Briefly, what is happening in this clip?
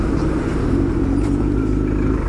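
Motorcycle engine running steadily at low road speed, heard from the rider's seat, with tyre and road noise from a rough, muddy surface.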